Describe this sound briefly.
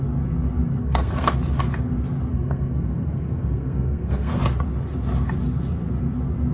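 A paper flour bag rustling in three short bursts, with a few light clicks, as flour is tipped and spooned into a plastic bowl on a kitchen scale. A steady low hum runs underneath.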